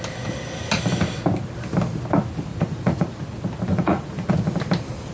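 Irregular small clicks and taps of a screwdriver taking a screw out of the plastic underside of a Sony VAIO laptop, with hand contact on the case.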